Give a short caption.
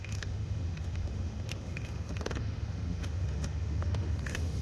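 Low engine rumble of a motor vehicle that slowly grows louder, with many small sharp clicks and ticks of a metal push pin picking at a chip in the windshield glass.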